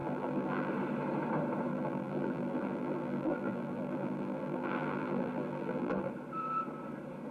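A narrow-gauge steam train's carriages rolling slowly past, a steady rumbling noise with a few louder surges and a sharp knock about six seconds in.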